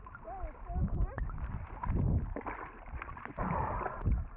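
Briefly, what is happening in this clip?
Muffled underwater sound from a submerged camera: water moving and gurgling against the housing, with muffled, unintelligible voices and a few brief gliding squeaks.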